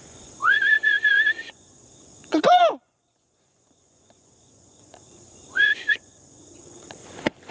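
A person whistling to call animals over: a held, slightly warbling whistle about half a second in and a short one about five and a half seconds in, with a wordless rising-and-falling call between them. A steady high buzz of crickets or other insects runs underneath, and a few sharp clicks come near the end.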